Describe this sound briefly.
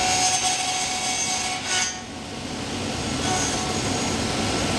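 A sliding table saw cutting through a slab of elm, the blade running steadily with a faint high tone over the noise of the cut.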